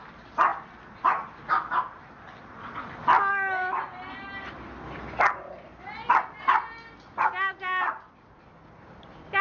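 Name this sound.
dog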